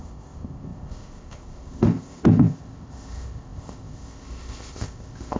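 Sneaker handling during an unboxing: a quick cluster of dull thumps about two seconds in as the shoe is knocked down onto the cardboard shoebox, with soft rustling of the cotton dust bag around it.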